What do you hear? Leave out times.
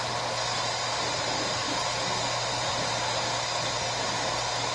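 Prusa i3 3D printer's cooling fans running with a steady whir over a low, constant hum.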